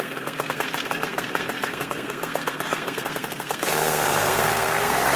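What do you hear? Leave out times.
Paramotor engine and propeller idling.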